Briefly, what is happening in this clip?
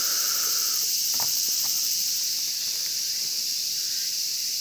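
Steady, high-pitched chorus of insects in the trees.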